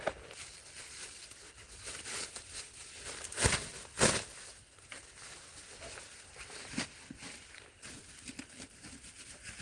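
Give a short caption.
Clear plastic bag crinkling and rustling as it is opened and pulled over the rim of a plastic bucket.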